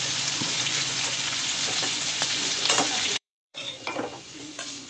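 Pork and green chillies sizzling in a wok as they are stirred with a spatula, a steady hiss with scattered scrapes and clicks. After a cut about three and a half seconds in, fainter clinks and scrapes as the stir-fry is spooned onto a plate.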